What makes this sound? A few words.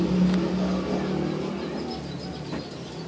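vehicle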